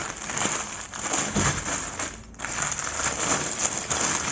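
Clear plastic bag crinkling and crackling as hands handle it and the small plastic packets of diamond-painting drills inside, with a short break about two and a half seconds in.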